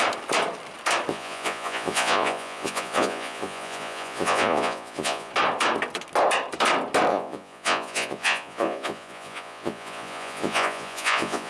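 Large hail pelting down: a dense, irregular clatter of sharp cracks and knocks over the steady hiss of heavy rain, coming in heavier and lighter spells.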